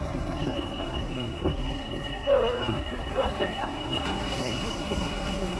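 Copenhagen Metro train at an underground platform, running with a steady rumble and a steady high whine that starts about half a second in. About two and a half seconds in there is a brief, falling high note, the loudest moment.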